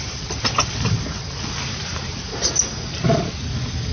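A baby macaque gives a short, high squeal a little before the end, followed by a lower brief sound. A few sharp clicks come about half a second in.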